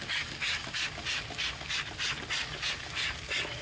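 Trigger spray bottle squeezed again and again, about three quick hissing spritzes a second, misting chicken drumsticks on the grill to keep them tender.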